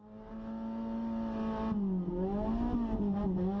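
Racing car engine running at high revs, fading in quickly and holding a steady pitch, then dipping and climbing again twice in the second half as the revs fall and rise.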